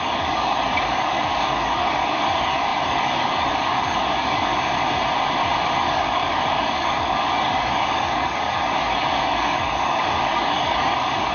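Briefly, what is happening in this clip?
Portable MAP-gas torch burning with a loud, steady rushing flame while it heats a copper pipe on a refrigerator compressor for brazing.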